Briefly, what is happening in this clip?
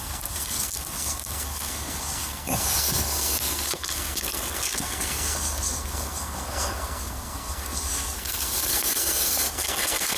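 Hands scraping and patting loose soil while planting seedlings.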